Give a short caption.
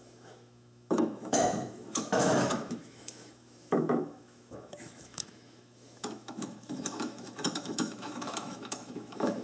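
Screwdriver loosening the screws on an InSinkErator garbage disposal's metal sink mounting ring, with metal scraping and clicking.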